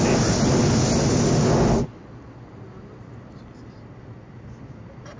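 Hot-air balloon's propane burner firing loudly with a steady rushing blast, broken by a split-second gap just after the start and shutting off about one and a half seconds in, leaving a low background.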